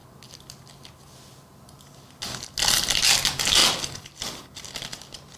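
Foil trading-card pack being torn open and crinkled: a couple of seconds of crackly tearing starting about two seconds in, after a few faint clicks of cards being handled.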